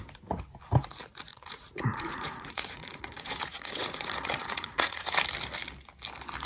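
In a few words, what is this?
plastic wrapper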